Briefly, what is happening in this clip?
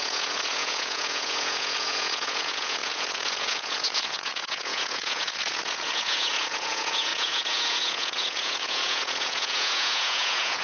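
Rental go-kart engine running at racing speed under heavy wind noise buffeting the onboard microphone.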